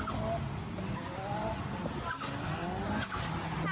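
Drift cars on the circuit: engines revving with rising pitch, and tyres giving short squeals several times over a steady low rumble.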